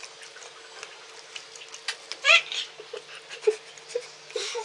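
Close-up eating sounds: chewing and lip smacks with wet mouth clicks while eating rice and chicken curry by hand, over a faint steady hum. About two and a half seconds in, a short high squeaky call rises briefly.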